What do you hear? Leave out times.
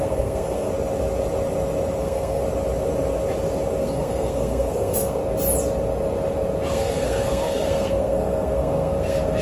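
Tokyo Seimitsu UF2000 wafer prober running while it loads and aligns a wafer: a steady machine hum with a fixed droning tone.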